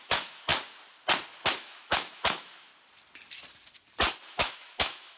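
A 1911-pattern pistol in .45 ACP fired in quick succession: about a dozen sharp shots, mostly in pairs about a third of a second apart, with a pause of about a second and a half in the middle.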